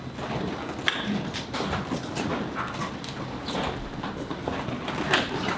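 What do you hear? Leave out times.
Several people moving about and sitting down at tables: footsteps on a hard floor, rolling office chairs being pulled out and settled into, and many scattered knocks and thumps of chairs against tables.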